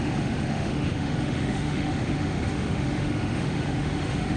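Steady cabin noise inside a Boeing 787-10 airliner as it taxis: a continuous low rumble from the engines at taxi power and the rolling on the taxiway, with a faint thin high whine on top.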